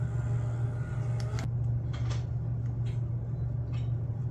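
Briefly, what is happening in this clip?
Steady low hum.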